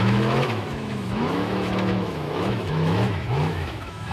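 Rock bouncer's engine revving up and down over and over, about six quick revs in a row as the throttle is blipped.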